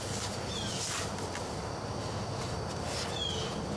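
Light scraping and rustling of rocks being handled in sand, with a bird giving a short, falling chirp twice.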